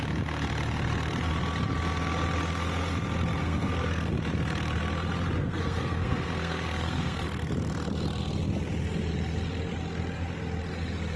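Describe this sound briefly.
Diesel farm tractor engine running with a steady low note while pulling a rear rotary tiller through field soil.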